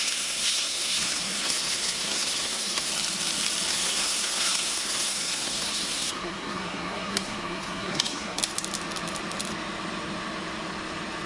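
Fish skin and bones cooking in a saucepan on a gas burner, sizzling. About six and a half seconds in, the sound changes abruptly to the broth bubbling at a boil, with a few light clicks, over a steady low hum.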